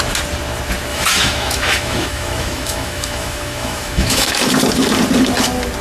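Soft handling sounds: a few faint clicks and rustles, then a louder crinkly rustle about four seconds in, from hands working a plastic zip-top bag of broken Oreo cookies and the parchment paper lining the pan.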